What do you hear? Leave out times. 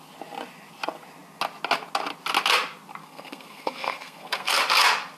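Plastic clicks and clacks of a Nerf Crossbolt toy blaster as its magazine is loaded and the blaster is handled: a run of small clicks.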